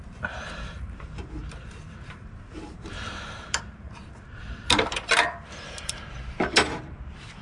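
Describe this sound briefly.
Hammer pounding the tractor's new radiator bracket down to fit.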